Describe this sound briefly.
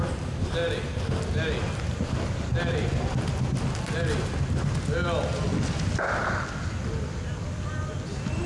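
Hoofbeats of a horse loping on the soft dirt footing of an indoor arena, under people's voices.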